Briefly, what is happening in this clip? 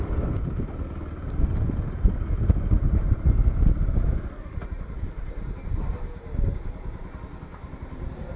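Bajaj Pulsar NS200's single-cylinder engine running under way, with road and wind noise.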